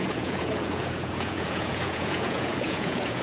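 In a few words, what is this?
waves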